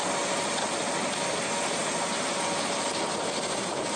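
Steady engine noise: an even, constant rush with two faint steady tones in it.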